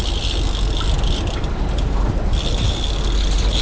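Steady low rumble of a trolling fishing boat under way, with wind on the microphone and a few faint mechanical clicks while a fish is played on a rod.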